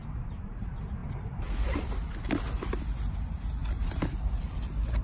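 A hard-sided cooler box being opened and unpacked by hand: scattered clicks and knocks from the lid, then rustling as an insulated foil liner is peeled back and an ice pack lifted out, over a steady low rumble.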